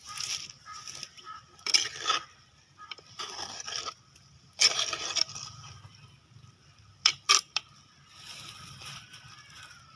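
A metal spoon stirring and scraping a thick fish-and-grated-coconut mixture in a clay pot, in several separate strokes, with two sharp clicks a moment apart about seven seconds in.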